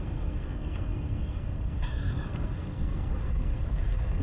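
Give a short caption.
Geese honking, short calls scattered through, over a steady low rumble of wind and tyres from a moving bicycle.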